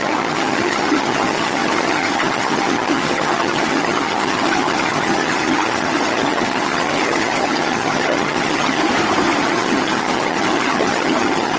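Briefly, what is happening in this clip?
Small stream running steadily over a muddy bed, with scattered light knocks from bamboo poles being handled.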